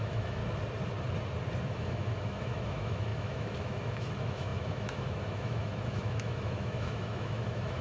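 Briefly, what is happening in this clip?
Seafood red-curry stir-fry bubbling and sizzling in a frying pan over a steady low rumble, with a few light clicks of a plastic spatula against the pan.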